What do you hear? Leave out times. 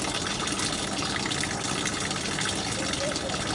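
Steady rushing noise of running water, with a few faint high chirps.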